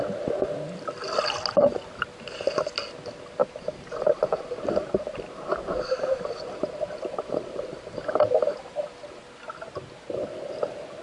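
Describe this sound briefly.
Muffled underwater sound through a camera housing: swirling water noise with scattered knocks and clicks.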